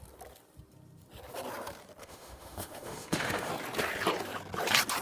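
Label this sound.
noise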